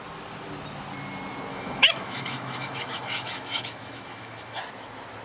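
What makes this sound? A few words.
dog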